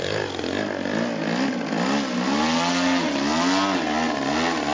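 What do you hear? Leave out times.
DLE 111 twin-cylinder two-stroke gas engine of a one-third-scale clipped-wing Cub RC plane, growing louder as the plane comes close.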